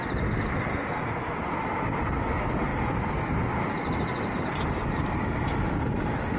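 Distant Eurofighter Typhoon's twin EJ200 turbofan engines at taxi power, a steady low rumble.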